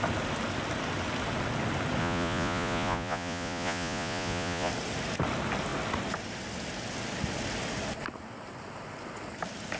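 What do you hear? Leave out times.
Heavy rain pouring onto paving and leaves, a dense steady hiss with scattered sharp close drop hits.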